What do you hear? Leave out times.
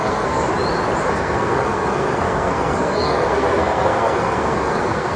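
Steady outdoor background noise.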